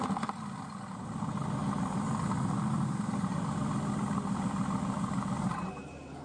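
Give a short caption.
Mercedes-AMG GT S 4.0-litre twin-turbo V8 idling through its exhaust.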